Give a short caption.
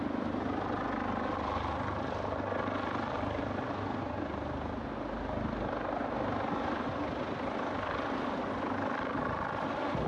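Leonardo AW139 twin-turbine helicopter running close by.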